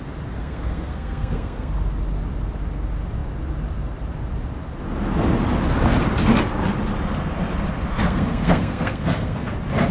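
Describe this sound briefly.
Street ambience with passing traffic.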